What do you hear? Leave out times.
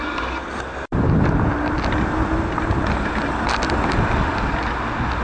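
Riding noise from a bike-mounted camera as a mountain bike rolls along wet, cleared town roads: wind rushing on the microphone, tyre hiss and car traffic alongside.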